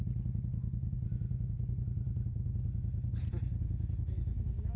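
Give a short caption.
Side-by-side UTV engine running at low speed with a steady low drone while crawling over rocky ledges.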